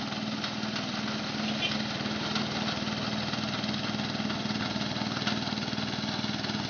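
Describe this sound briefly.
Mini rice combine harvester's 11.5 hp Kubota single-cylinder diesel engine running steadily while the machine cuts and threshes rice.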